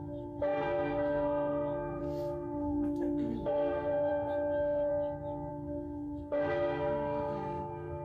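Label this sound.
bell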